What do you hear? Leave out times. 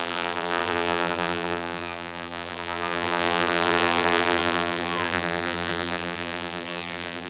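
Ocean waves washing in slow surges.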